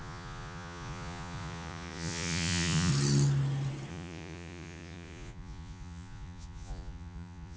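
Audi A3 car engine running at idle, swelling loudest for a couple of seconds about two seconds in. It then switches abruptly to a quieter, steady hum, with one sharp click near the end.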